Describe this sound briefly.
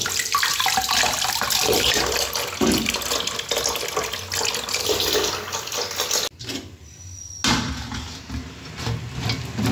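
Kitchen tap running into a bowl of okra in a stainless-steel sink, the water splashing as the pods are rinsed by hand.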